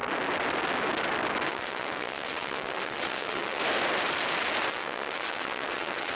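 Loud, steady rush of wind noise buffeting the camera microphone from a moving car, with road noise under it. It grows louder about one and a half seconds in and eases off near the end.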